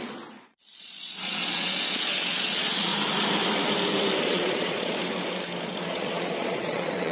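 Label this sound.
power tool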